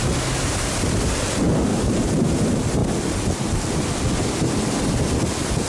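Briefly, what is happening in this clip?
Torrential rain pouring down in a windy storm: a steady, loud rushing.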